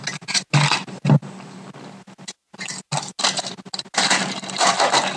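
Foil trading-card pack wrapper crinkling and being pulled open by hand, in irregular bursts of rustling, with a couple of soft knocks about a second in.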